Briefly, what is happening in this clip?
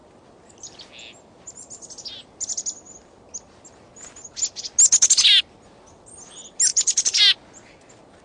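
Black-capped chickadees calling: a scattered run of short, high call notes.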